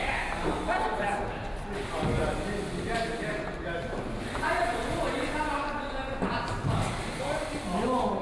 Huangpu District, Shanghai - Erection of walls
Construction workers are arranged exhibition, the third floor, The museum exhibition is arranged, Binaural recording, Zoom H6+ Soundman OKM II (Power Station of Art 20131129-1)
Huangpu, Shanghai, China, 29 November